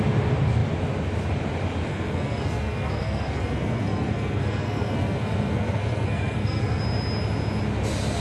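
Inside a 2012 NABI 40-foot transit bus: its Cummins ISL9 inline-six diesel runs steadily under the floor with cabin and road noise. Faint high-pitched tones come and go through the middle, and a brief hiss sounds near the end.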